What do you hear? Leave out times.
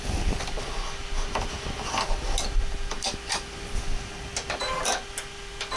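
Brother Innov-is embroidery machine stitching.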